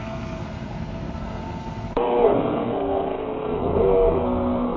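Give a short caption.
Electric RC scale model speedboat running on the water: a steady electric motor whine over water noise.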